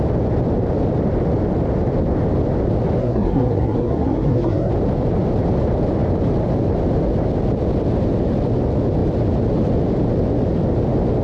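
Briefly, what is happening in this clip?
Motorcycle cruising at steady highway speed: a dense, even rush of wind on the microphone mixed with the engine's low running note, unchanging throughout.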